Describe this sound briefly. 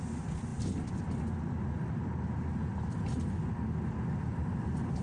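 Steady low engine and road rumble heard from inside a moving bus on a wet road, with a faint steady hum and a few light clicks or rattles now and then.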